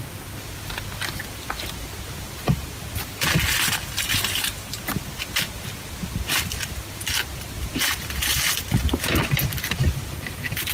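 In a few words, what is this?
kittens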